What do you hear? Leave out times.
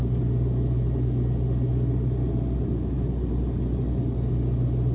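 De Havilland Dash 8-100 twin turboprop engines and propellers giving a loud, steady drone with a strong low hum, unchanging in pitch and level.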